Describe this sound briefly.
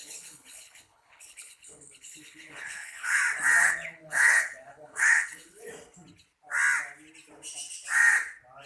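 Young hand-reared long-tailed shrike giving loud, harsh, grating calls in short bursts.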